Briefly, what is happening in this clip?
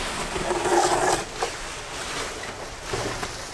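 A paraglider wing being pulled up off the grass, its canopy fabric and lines rustling and rushing as the wing fills with air and rises overhead, with wind on the microphone.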